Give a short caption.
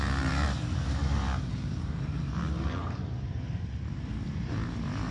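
Motocross dirt bike engines revving on the track, the pitch rising and falling as the riders work the throttle.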